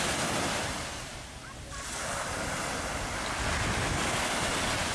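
Small waves breaking and washing up on a sandy shore: loud at first, easing about one and a half seconds in, then building again with the next wave from about two seconds. Wind buffets the microphone with a low rumble.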